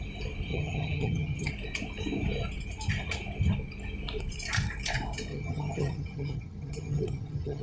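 Airliner cabin noise while taxiing: a steady low rumble with a constant high engine whine, broken by scattered light clicks and a few dull thumps.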